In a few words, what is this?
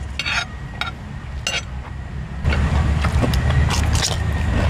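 cutlery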